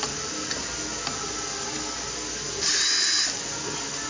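Power drill-driver running in one short burst of under a second, driving a terminal screw on a magnetic contactor, with a few faint clicks before it.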